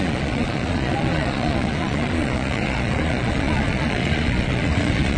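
Steady outdoor wash of noise on a heavy-rain day, rain and road traffic blended together, with faint distant voices.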